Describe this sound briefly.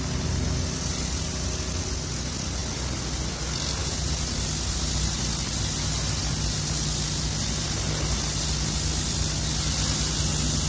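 DeWalt 3800 psi pressure washer's turbo nozzle blasting water onto concrete: a loud, steady spray hiss. The washer's engine hums steadily underneath.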